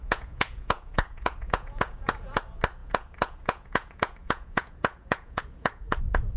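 Hands clapping in a steady, even rhythm, about three sharp claps a second, stopping about six and a half seconds in.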